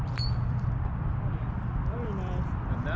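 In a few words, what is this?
golf shot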